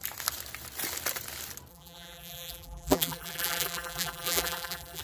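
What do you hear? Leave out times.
A USPS Priority Mail envelope being torn open and handled, its wrapping crinkling and rustling in irregular bursts.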